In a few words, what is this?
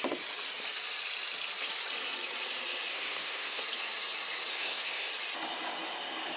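running water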